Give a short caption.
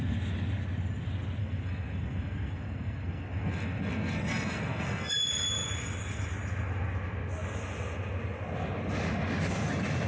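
Double-stack intermodal container train rolling past.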